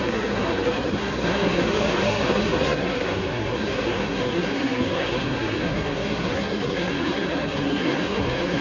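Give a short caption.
Norfolk Southern diesel freight locomotive blowing its horn as it passes close by.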